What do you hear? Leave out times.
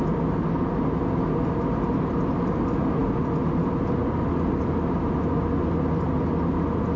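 Steady cabin drone inside an Airbus A320-232 airliner in flight: a constant rush of engine and airflow noise with a low, even hum and a few steady tones that does not change.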